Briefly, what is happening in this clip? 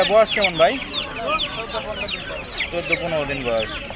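A caged group of young chicken chicks peeping continuously, with many short, high, downward-sliding calls overlapping.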